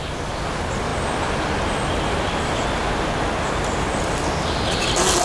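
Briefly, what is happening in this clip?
A flying insect buzzing close by.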